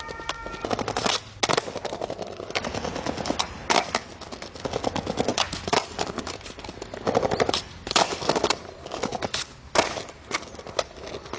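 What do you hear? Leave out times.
Skateboard rolling over paving stones.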